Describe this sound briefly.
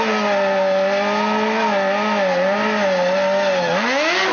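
BMW S1000RR superbike's inline-four engine held at high revs through a burnout, the rear tyre spinning in place and smoking. The revs waver a little.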